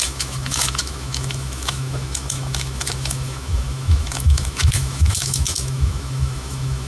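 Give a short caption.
Clear plastic packaging crinkling and acrylic goods clicking as bagged acrylic stands are handled and stacked, in scattered bursts of rustles and light taps, over a steady low hum.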